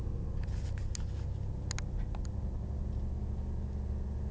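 Car running, a steady low engine and road rumble heard inside the cabin, with a few light clicks about one and two seconds in.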